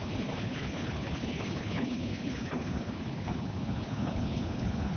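Muddy floodwater rushing down a river channel in spate: a steady, loud rush of water.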